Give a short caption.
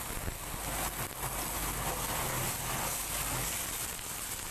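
Sliced red onions, garlic and tomatoes sizzling in oil in a nonstick frying pan, stirred with a wooden spatula.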